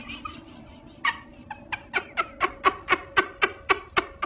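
Short, squeaky animal calls repeated in an even train of about four a second, starting about a second in and growing louder.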